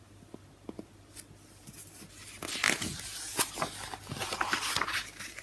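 Picture book pages being handled and turned: a few faint clicks at first, then soft paper rustling and light clicks from about halfway through.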